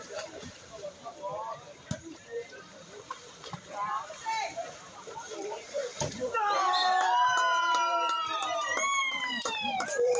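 Water sloshing and splashing as players move through a shallow pool during a biribol (pool volleyball) rally, with a few sharp knocks of the ball being struck. About six and a half seconds in, several men break into loud, long shouts, cheering a won point.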